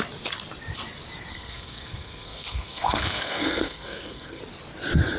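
Insects chirring in a steady, even, high buzz. Over it come brief rustles and a couple of soft low thumps as a snakehead fish is grabbed and lifted from the grass.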